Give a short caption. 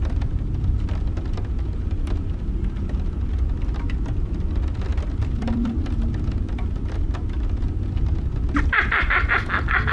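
Vape crackling during two inhales.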